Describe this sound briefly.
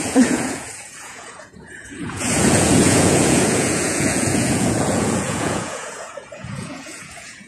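Baltic Sea waves breaking and washing up on a sandy beach.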